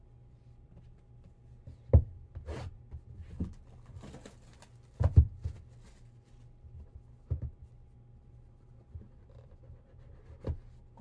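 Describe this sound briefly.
Trading cards and their boxed foil packs handled on a table: scattered taps and knocks.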